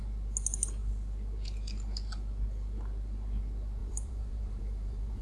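Scattered short clicks from a computer mouse and keyboard: a quick cluster a little over half a second in, a few more around two seconds, and single clicks later. A steady low electrical hum runs underneath.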